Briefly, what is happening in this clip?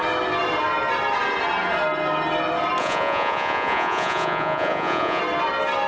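Bristol Cathedral's ring of church bells pealing in change ringing, a continuous run of overlapping strikes falling down the scale again and again.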